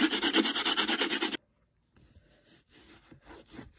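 A stiff-bristled shoe-cleaning brush scrubbing the leather upper and sole edge of an Air Jordan 1 in fast, even back-and-forth strokes. The scrubbing cuts off abruptly about one and a half seconds in, leaving faint rustling as the insole and a cloth are handled.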